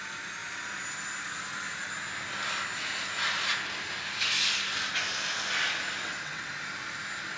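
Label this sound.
air blower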